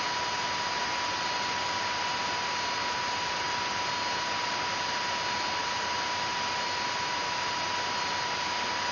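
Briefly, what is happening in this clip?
Steady, loud engine and propeller roar of a single-engine light airplane heard inside the cabin during takeoff and climb-out.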